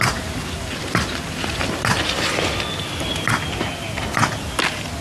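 Sharp snaps, about six at uneven intervals, of yardlong bean pods being snapped off their stems by hand.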